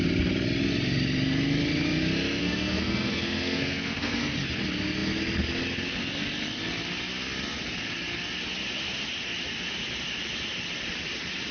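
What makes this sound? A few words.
motorcycle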